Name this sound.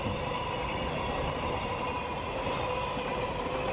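freight train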